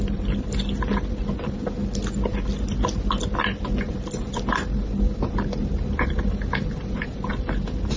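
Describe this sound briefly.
Close-up mouth sounds of eating wet clay paste: sticky smacking, squelching and sharp wet clicks as it is chewed, in irregular clusters over a faint steady hum.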